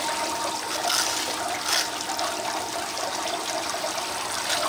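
Water spraying from a spray bar onto a small model gold shaker table and running across its riffled deck: a steady splashing trickle. Two faint clicks about one and two seconds in.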